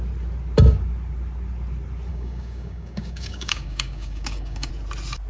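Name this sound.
stand mixer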